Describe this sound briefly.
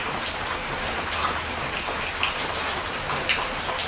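Kittens eating from plates: many small, irregular wet clicks and smacks of chewing and licking, over a steady hiss.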